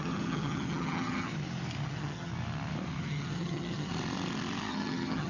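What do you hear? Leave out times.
Motocross bike engines racing on a dirt track, their pitch rising and falling as riders open and shut the throttle.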